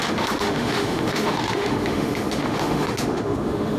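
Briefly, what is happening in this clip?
A crinkly snack-chip bag rustling as a hand digs into it, with crunching of spicy onion-ring chips being eaten.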